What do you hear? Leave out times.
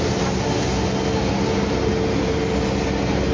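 Mercedes-Benz O500UA articulated bus's rear-mounted OM 457 inline-six diesel running with an open, unrestricted exhaust, heard from inside the rear of the cabin. Steady engine note throughout.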